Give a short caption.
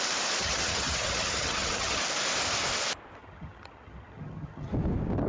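Mountain waterfall rushing over rocks, a loud steady rush of falling water.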